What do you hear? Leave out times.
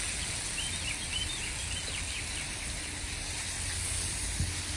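Marinated chicken pieces sizzling and frying in oil in a pan over an open fire, a steady hiss with small crackles: the searing stage of chicken adobo before the broth goes in.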